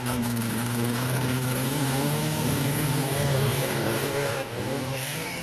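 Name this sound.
dirt bike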